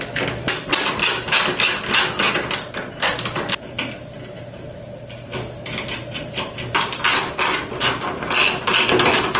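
Small socket ratchet wrench clicking in quick, even runs as mounting nuts are tightened on a panel ammeter, with a pause of about two seconds midway.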